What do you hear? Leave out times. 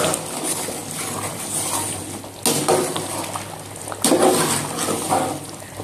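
Thick mutton curry bubbling in a metal pot while a wooden ladle stirs it, with the steel lid and ladle clinking and knocking against the pot now and then.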